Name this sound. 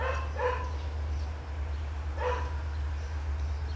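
dog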